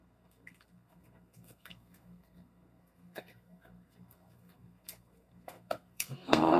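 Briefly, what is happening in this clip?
Scattered small clicks, taps and rustles of packaging and items being handled by hand.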